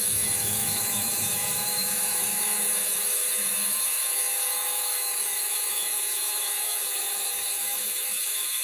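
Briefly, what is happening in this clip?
Holy Stone HS120D quadcopter's guarded propellers whining steadily in a low hover, with several pitches that waver as the drone drifts in ATTI mode.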